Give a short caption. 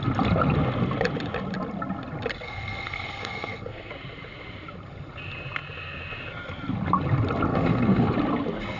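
Scuba divers breathing through their regulators underwater.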